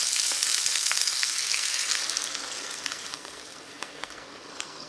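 Beef roast and soup vegetables sizzling in a hot stainless steel pan, a steady high hiss that fades over the last few seconds as the cold red wine marinade is poured in and takes the heat out of the pan.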